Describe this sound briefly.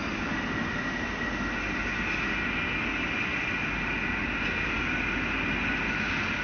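Machine-shop machinery running steadily: a dense, even noise with several high whining tones over it.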